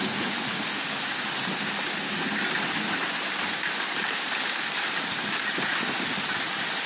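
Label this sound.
rain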